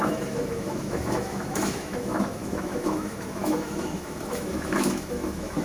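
Wooden spoon stirring a thin potato curry in a clay pot: the watery gravy slops, and the spoon knocks and scrapes against the clay a few times.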